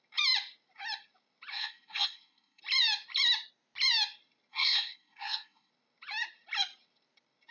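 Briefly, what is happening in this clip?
Chinchilla calling.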